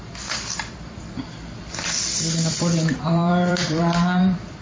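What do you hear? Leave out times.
Spatula stirring and scraping a thick peanut butter cream-cheese filling against a glass mixing bowl, in scattered short scrapes.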